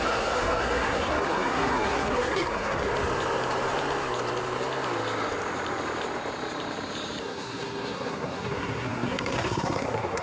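Aprilia RS125's single-cylinder two-stroke engine running as the bike is ridden, then easing off as the throttle closes and the bike slows. There is one sharp knock about two seconds in and a short rattle near the end.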